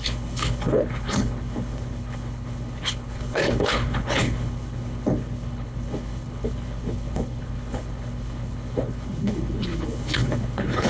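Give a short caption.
Tarot cards being handled and laid on top of their decks: soft slides and taps.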